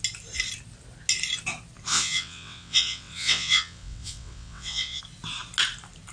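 A metal fork clicking and scraping against a plate while rice is scooped up, along with chewing. There are many short clinks, and the loudest is a little after five and a half seconds in.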